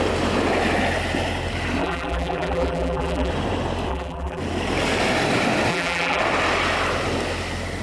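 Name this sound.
waves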